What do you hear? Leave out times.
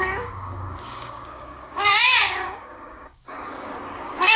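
Cat meowing.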